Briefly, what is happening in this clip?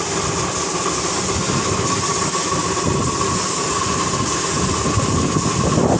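Air compressor running steadily, with the high hiss of a paint spray gun's air.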